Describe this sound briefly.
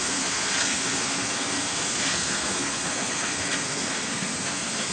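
3-in-1 water bottle rinsing, filling and capping machine running.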